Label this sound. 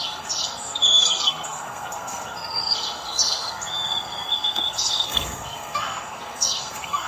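songbird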